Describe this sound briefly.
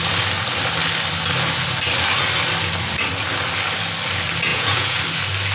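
Sliced onions and chickpeas sizzling in hot oil in a kadai, a steady frying hiss.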